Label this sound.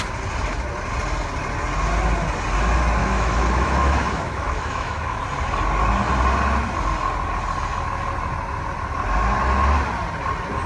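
garbage truck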